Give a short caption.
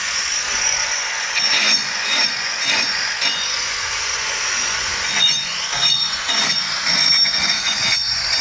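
Corded angle grinder with a hoof-trimming disc running and grinding a cow's hoof: a steady high whine with rapid chatter as the disc bites the horn.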